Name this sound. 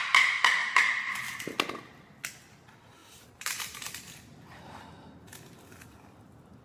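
hammer and chisel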